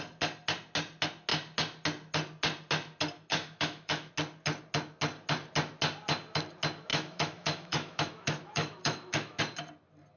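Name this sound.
chipping hammer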